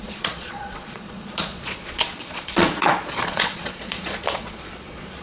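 HP ProBook laptop keyboard being handled and laid on the laptop's palm rest: about eight light plastic clicks and taps over four seconds, the loudest a little under three seconds in.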